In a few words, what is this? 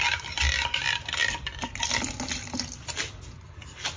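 spoon and bowl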